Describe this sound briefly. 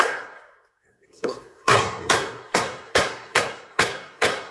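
Hammer blows on a Triumph 650's aluminium crankcase to split the two halves apart, each blow giving a sharp knock with a short metallic ring. Two single blows come first.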